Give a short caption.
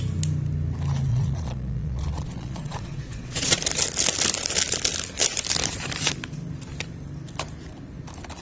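Crisp wafer biscuits being handled in a plastic tub, rubbing against each other and the tub with a dry crackling rustle.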